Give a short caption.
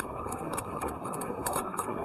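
Bicycle rolling along an asphalt road: a steady rush of tyre and wind noise, with scattered light clicks and rattles.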